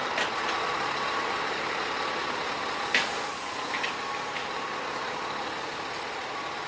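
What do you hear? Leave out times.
Scania truck's diesel engine running close by as the tractor unit pulls a flatbed trailer. The sound is steady and loud.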